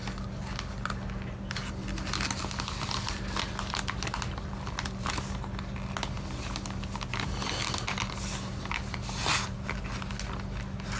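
Plastic Ziploc bag crinkling and rustling in irregular soft crackles as hands unfold and smooth a folded paper napkin flat inside it. A faint steady low hum runs underneath.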